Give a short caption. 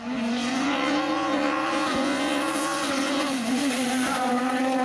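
Hill-climb race car engines at high revs, pitch climbing and dropping with gear changes.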